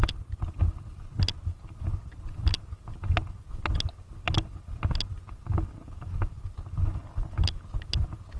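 Footsteps walking on wet grass, a dull thud about twice a second, with sharp irregular clicks and taps over them.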